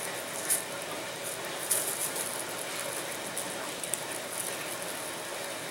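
A razor blade dragged through thin plastic covering film to trim it flush: faint crinkling with a few small, sharp ticks scattered through.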